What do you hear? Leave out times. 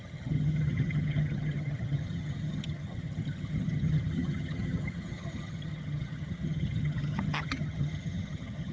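Scuba divers' exhaled bubbles and regulator breathing, heard underwater through a camera housing.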